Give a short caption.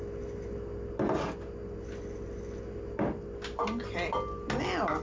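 Kitchen utensils clinking and knocking against a glass canning jar.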